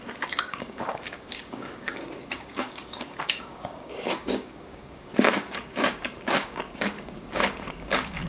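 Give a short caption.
Close-miked chewing of mouthfuls of rice and beef-rib soup, a steady run of small sharp, wet mouth clicks and smacks.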